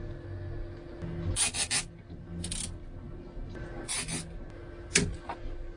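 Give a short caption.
Electrical wires and cables being handled and rubbed against each other by hand while a wire is connected at a boat's power distribution bar: a series of short scraping rustles, over a faint steady hum.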